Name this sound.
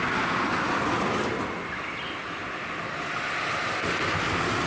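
car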